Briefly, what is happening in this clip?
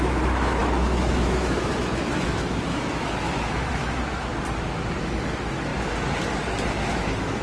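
Heavy road traffic with diesel truck engines running at low speed.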